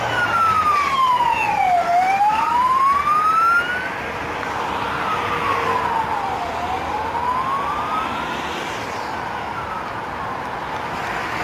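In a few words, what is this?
siren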